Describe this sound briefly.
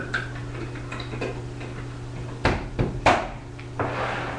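A few light clicks.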